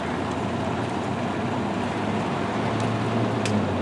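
Steady street noise of traffic and idling vehicle engines, with a low engine hum swelling about three seconds in.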